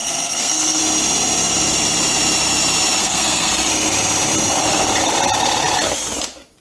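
Cordless drill turning a 16 mm spade bit, boring through a wooden plug tapped into a 12 mm hole to enlarge it. The motor's steady whine sags a little in pitch under the cutting load, then stops about six and a half seconds in.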